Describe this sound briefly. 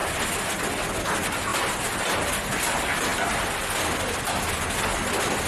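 Scattered light taps and rustles of a hen pecking at leftover food held in a hand, along with the handling of the food.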